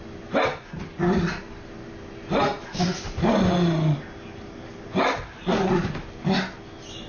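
Miniature poodle barking and growling in play during a burst of zoomies: four sharp barks, each followed by a longer growly grumble that falls in pitch.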